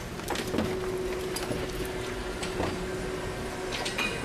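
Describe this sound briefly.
Garbage-sorting conveyor line running with a steady machinery hum and a held tone.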